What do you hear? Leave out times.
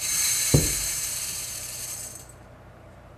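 Kitchen tap running into a stainless pot of rice in a stainless steel sink, filling it to rinse the rice.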